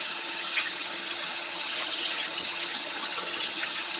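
Cool tap water running steadily into a plastic utility sink and splashing over a coyote hide as it is rinsed by hand, washing the leftover tanning cream out of the hide.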